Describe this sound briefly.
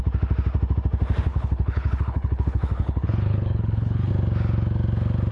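Mahindra Mojo's single-cylinder engine running at low revs with an even, rapid beat of firing pulses as the motorcycle is ridden slowly over a sandy dirt track.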